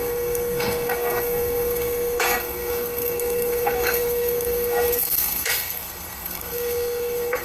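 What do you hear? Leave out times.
French toast sizzling in an electric skillet, with scrapes and sharp taps of a slotted spatula against the pan.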